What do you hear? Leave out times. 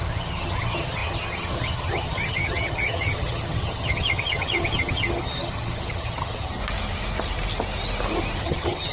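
Outdoor farm ambience: birds calling faintly.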